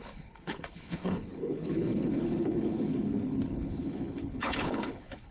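A Mercedes-Benz Sprinter van's sliding side door being opened: a sharp click as the latch releases about a second in, a steady rumble as the door rolls back along its track for about three seconds, then a clunk as it stops open.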